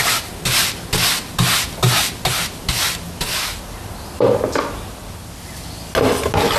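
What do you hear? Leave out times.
Small brass wire brush scrubbing rust off a steel knife blade on a wooden board, in rapid back-and-forth strokes.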